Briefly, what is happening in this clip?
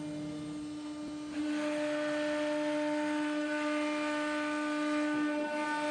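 CNC router spindle running with a steady high whine while its bit engraves an MDF board.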